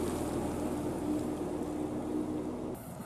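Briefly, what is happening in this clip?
Heavy diesel trucks driving slowly past, engines running under load, with the sound changing abruptly a few times.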